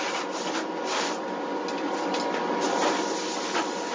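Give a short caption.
Compressed-air blow gun hissing steadily as it blows dust off a primed truck cab.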